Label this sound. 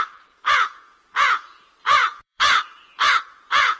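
crow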